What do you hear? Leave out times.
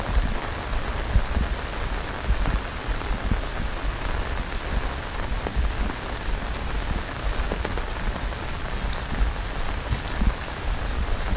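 Heavy tropical monsoon rain pouring steadily, with scattered sharper drop hits and a fluctuating low rumble underneath.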